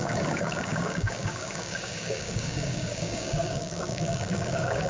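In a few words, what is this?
scuba regulator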